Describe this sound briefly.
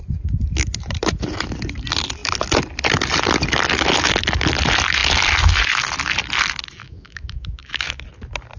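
Thin plastic shrink-wrap film torn off a clear plastic capsule and crumpled in the hand.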